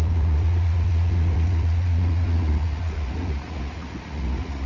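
Ship's diesel engine running at a steady low hum close by, easing off briefly near the end before picking up again.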